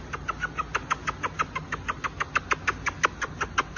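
A person giving a cat a rapid string of kisses on the face, the lip smacks coming about seven a second and getting louder after the first second.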